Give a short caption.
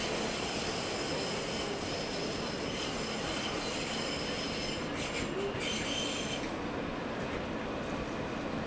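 New York City subway train running on an elevated track, heard from inside the car.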